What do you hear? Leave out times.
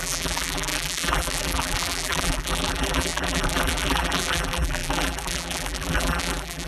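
Clear plastic bag crinkling and rustling as a shirt is pulled out of it.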